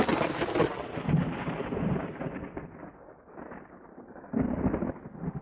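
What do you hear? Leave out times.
Thunder rumbling in rolling swells.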